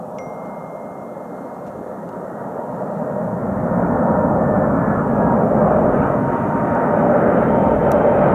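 Boeing 747-400 freighter's four jet engines as the jumbo comes in to land, a rushing jet noise with a faint steady whine that grows steadily louder over the first four seconds as the aircraft nears, then stays loud.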